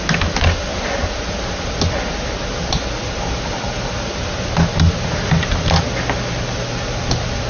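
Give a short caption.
Scattered clicks of a computer mouse and keyboard keys being pressed, a few at a time with pauses between, over a low steady hum.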